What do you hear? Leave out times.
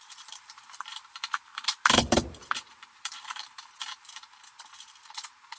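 Metal clicking and rattling from a Square D breaker panel and its cable connectors as electrical cable is worked through them by hand. Several louder knocks and bumps come through.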